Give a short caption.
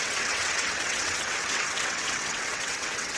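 A crowd applauding, a dense steady patter of clapping that gradually fades.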